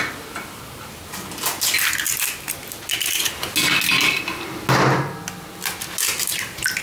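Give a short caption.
Kitchen utensils and pots clinking and knocking together.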